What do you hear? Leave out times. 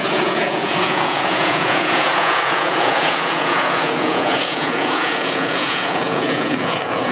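Twin Klimov RD-33 turbofan engines of a MiG-29 fighter at high power as it climbs away, a loud, steady jet rush.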